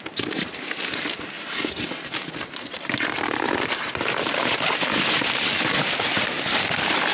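Nylon fabric rustling and crinkling as a puffy sleeping bag is handled and pushed into a tent: scattered crackles at first, then louder, continuous rustling from about two and a half seconds in.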